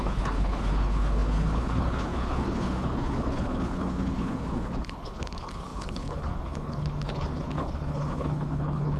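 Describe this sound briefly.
Land Rover Defender's engine running as the vehicle crawls downhill on a wet, rocky gravel track.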